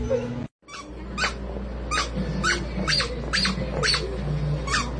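A dachshund chewing a plush squeaky toy, the squeaker squeaking in short high chirps about twice a second, starting about a second in.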